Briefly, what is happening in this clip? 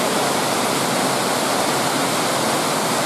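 Steady, even rush of running water, with no breaks or changes.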